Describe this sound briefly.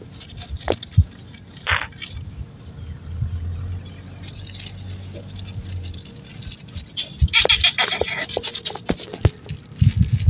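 Green ring-necked parakeets giving a few short, harsh squawks.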